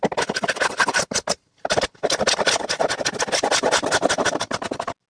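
Hand-held pull scraper scraping dried wood glue off a knotty alder shelf in quick, short, scratchy strokes. There is a brief pause about one and a half seconds in, and the scraping stops shortly before the end.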